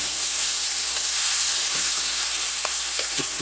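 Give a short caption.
A red onion-and-berbere paste frying in a nonstick pan with a steady sizzle.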